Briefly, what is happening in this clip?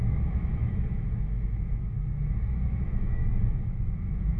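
Jeep engine and drivetrain crawling along a dirt trail: a steady low rumble, with faint higher whining sounds coming and going.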